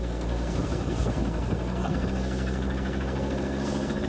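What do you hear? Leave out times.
Mercedes OM617 five-cylinder diesel of a 1981 300TD wagon pulling under load.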